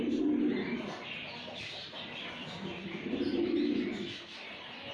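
Domestic pigeons cooing: a low coo swells about half a second in and another from about three to four seconds in. Lighter high chirps sound alongside.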